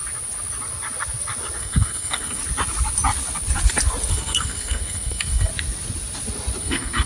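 A dog panting faintly, with scattered short rustles and a low rumble underneath.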